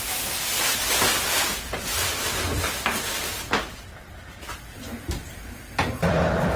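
Plastic grocery bag rustling and crinkling as hands rummage through it, then a few light knocks and clicks. A steady hum starts near the end.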